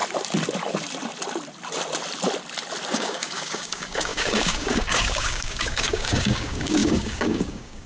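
Water splashing and sloshing at a small fishing boat, with many short clicks and knocks of handling. A low rumble sets in about three and a half seconds in.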